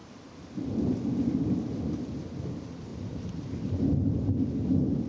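A thunderclap breaks in suddenly about half a second in, then rolls on as a deep rumble that swells twice and fades near the end, with rain falling throughout.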